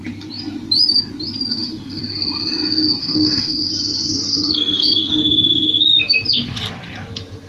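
A bird singing: a few short chirps, then long, high, clear whistled notes held for a couple of seconds each, the second a little lower than the first.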